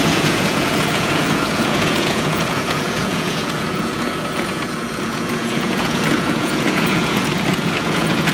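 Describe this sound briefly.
Märklin model train running on the layout: a steady clatter of wheels on track with a low hum.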